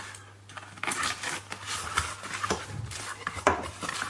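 Cardboard shipping box being opened by hand: flaps and packing tape rustling, scraping and crackling in quick, irregular handling noises, sparse for about a second and then busier.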